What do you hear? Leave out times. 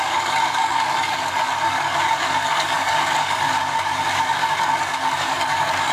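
Electric blender motor running steadily at speed, grinding garlic and ginger into a paste.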